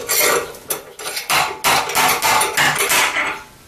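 Irregular metallic clinks and knocks as a pen mandrel carrying the turned blank is handled and taken off the headstock of a stopped mini wood lathe.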